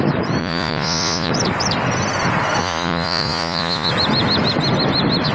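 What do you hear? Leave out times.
Small birds chirping.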